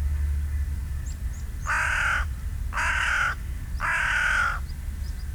Großziethen, Schönefeld - field ambience
ambience on the open field between Berlin Gropiusstadt and Schönefeld airport. a permanent hum of aircrafts is in the air.
(Sony PCM D50, DPA4060)
28 September, 12:05